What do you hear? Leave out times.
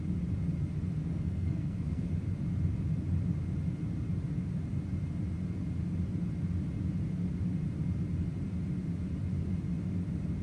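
Boeing 777-300ER's GE90-115B engines at taxi thrust, heard from inside the cabin as a steady low rumble with a faint steady high tone.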